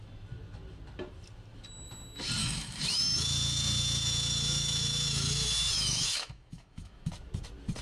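Cordless drill boring into the wedged end of a sledgehammer's wooden handle in the head's eye. After a few quiet seconds of light clicks, it runs at full speed as a steady high whine for about three and a half seconds, then stops suddenly.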